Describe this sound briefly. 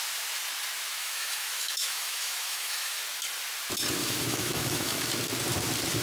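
Freshly lit kindling fire in a wood-burning stove crackling, with scattered sharp pops.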